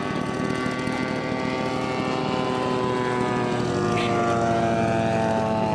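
Giant-scale radio-controlled model aeroplane engine running steadily, its pitch slowly falling. A second, lower engine note comes in about five and a half seconds in.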